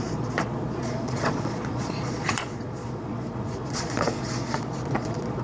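Handling noise from a large pencil and a sheet of paper close to the microphone: a few scattered sharp taps and clicks with some paper rustling, the loudest tap nearly two and a half seconds in. A steady low hum runs underneath.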